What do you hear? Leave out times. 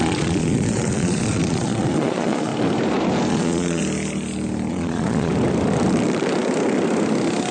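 Several rental go-kart engines running on the circuit as karts pass, the pitch rising and falling as they speed up and slow down through the corners.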